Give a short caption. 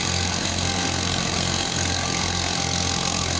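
Tractor engine running steadily under load, belt-driving a wheat thresher: an even low beat from the engine with a steady high whine over the whirr of the machinery.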